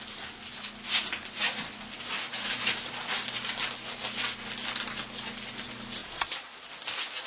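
German Shepherd puppies nursing and shifting about on newspaper: a run of quick small smacks, clicks and rustles. A steady low hum sounds under them and cuts out about six and a half seconds in.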